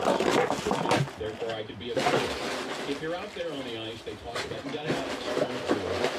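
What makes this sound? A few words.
voices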